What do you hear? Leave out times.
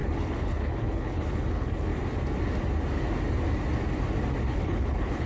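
2021 DAF CF 480 lorry's six-cylinder diesel engine and road noise while driving: a steady low drone with no change in speed or gear.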